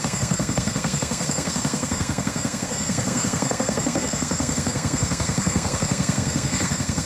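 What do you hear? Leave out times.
Two Boeing CH-47 Chinook tandem-rotor helicopters flying low close by: loud, steady, rapid beating of the rotor blades with a steady high whine running above it.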